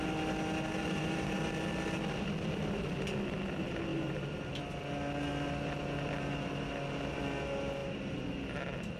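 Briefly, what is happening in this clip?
BMW E46 M3 race car's engine heard from inside the cockpit, hard on the throttle: its pitch climbs through each gear and drops back at every upshift.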